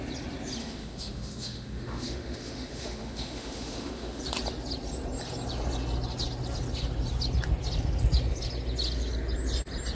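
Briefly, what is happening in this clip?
Small birds chirping again and again over a low, steady background rumble.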